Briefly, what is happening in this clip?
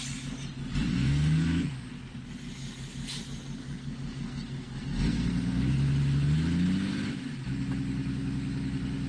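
Diesel engine of heavy earthmoving machinery, revving up and falling back again and again as the load changes. A few short, sharp high-pitched squeaks or clanks come through over it.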